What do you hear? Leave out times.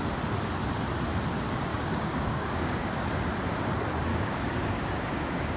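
Rushing water of a river pouring over rocky cascades and a waterfall.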